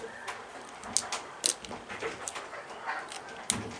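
A veranda window knocking and creaking in strong wind: a string of short sharp knocks, irregularly spaced, several to the second. It can pass for a dog barking.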